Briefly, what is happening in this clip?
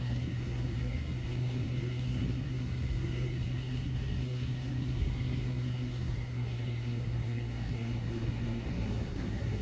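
Cabin noise of an MD-88's rear-mounted Pratt & Whitney JT8D turbofan at taxi power, heard from a rear seat with only the left engine running: a steady low drone under a high whine.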